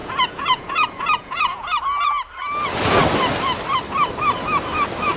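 Clay whistling pots tied to the sail ropes of a traditional Portuguese windmill hooting faintly as the sails turn, a quick run of short rising-and-falling whistles, about four or five a second. A short gap comes a little after two seconds, then a soft hiss joins about three seconds in.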